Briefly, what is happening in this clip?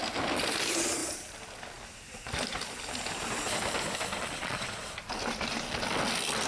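Mountain bikes racing past on a dry, loose dirt trail: four swells of tyres skidding and scrabbling through dirt as riders pass close by.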